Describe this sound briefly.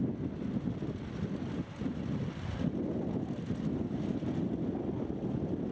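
Small walk-behind two-wheel tractor (motoculteur) engine running steadily.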